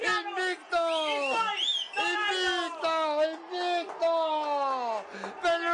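A person yelling in a run of long, loud cries, each falling in pitch, celebrating a goal.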